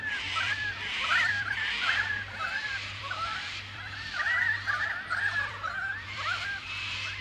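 A flock of birds calling together: a dense chorus of many overlapping short chirps and whistles that rise and fall, with harsher noisy bursts coming and going among them.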